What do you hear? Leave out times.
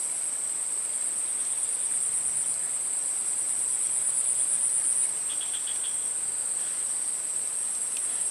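Steady high-pitched chorus of insects, trilling with a fine pulsing texture. A few faint short chirps come and go over it.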